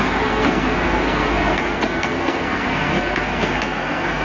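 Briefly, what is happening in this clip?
GWR Class 800 train running past at station speed, its wheels clicking repeatedly over rail joints and pointwork under a steady rumble.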